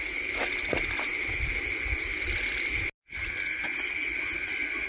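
Steady chirring of night insects, with a couple of light ladle clicks against a steel cooking pot in the first second; the sound drops out briefly about three seconds in.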